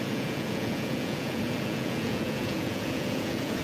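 Steady engine and road noise of a moving bus, heard from inside the passenger cabin.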